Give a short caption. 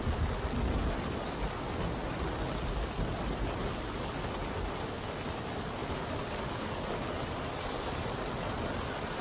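Storm at sea.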